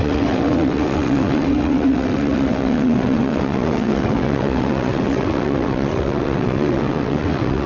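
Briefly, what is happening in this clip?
A JR West 103 series electric train runs past on a curve, its DC traction motors and gears giving a whine that falls slowly in pitch over a loud rolling rumble.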